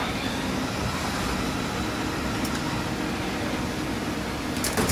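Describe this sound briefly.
Doosan Puma 240MS CNC turning center running a cycle: the steady hum of its motors and pumps.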